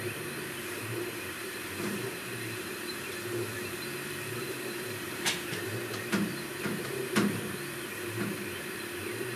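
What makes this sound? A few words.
CNC machine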